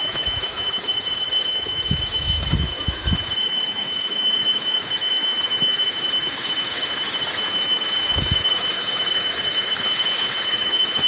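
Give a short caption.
Water splashing and trickling in a plastic basin as a woman washes by hand. Over it runs a steady high-pitched whine, with a few soft low thumps.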